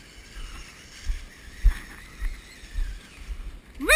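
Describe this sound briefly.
Low, irregular rumble of wind on the camera microphone with a few soft knocks.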